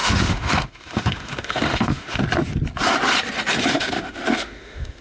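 Cardboard of a 2017 Topps Holiday megabox and its wrapped trading-card packs being handled: rubbing, scraping and crinkling as the box is opened and the packs are pulled out and stacked, with a longer scraping stretch about three seconds in.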